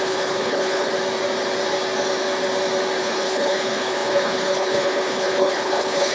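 A steady mechanical hum: even noise with two constant low tones, unchanging throughout.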